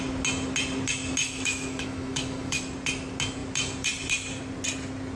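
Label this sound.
hammer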